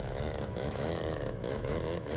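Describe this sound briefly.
Piston engines of RC model airplanes in flight, running continuously, their pitch rising and falling as the throttle changes and the planes pass.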